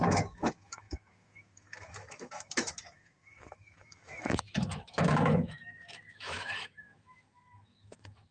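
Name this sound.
wire handling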